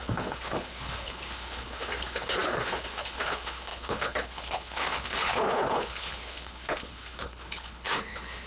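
Handling noise: scattered clicks and knocks, with two longer rustles about a quarter and about halfway through, as a man settles at a studio mixing desk and handles a pair of headphones. A low steady hum runs underneath.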